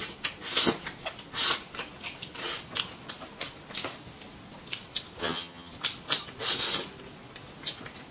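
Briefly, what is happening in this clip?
Close-up eating of roast chicken by hand: irregular wet smacking, chewing and tearing of meat and skin, a run of short sharp clicks at uneven intervals.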